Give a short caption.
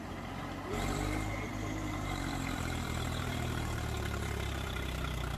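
Swaraj 744 FE tractor's three-cylinder diesel engine running hard under load as the tractor tries to drive out of deep mud, its tyres spinning and churning the mud. The engine dips briefly.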